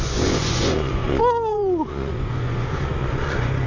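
Pit bike's small single-cylinder engine running steadily under held throttle through a long wheelie, with wind rushing over the helmet-camera microphone. A brief falling tone about one and a half seconds in.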